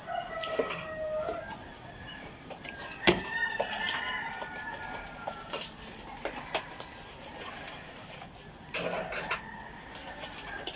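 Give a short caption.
A rooster crowing at intervals, its long held calls gliding slightly in pitch, with scattered sharp clicks and knocks from a gimbal and phone clamp being handled on the tabletop.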